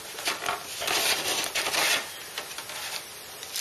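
Hands rummaging in a cardboard box of packed accessories: scattered rustles and light knocks, the loudest a sharp knock about halfway through, with plastic wrapping starting to rustle near the end.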